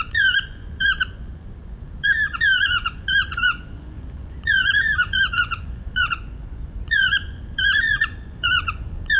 Soundscapes > Nature
Toucans calling
Two toucans are calling in La Fortuna, Costa Rica. Recorded with an Olympus LS-14.
bird, birds, birdsong, caribbean, field-recording, singing, toucan, toucans